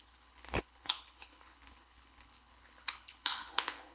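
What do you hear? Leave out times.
Snow crab leg shell bitten and cracked open with the teeth.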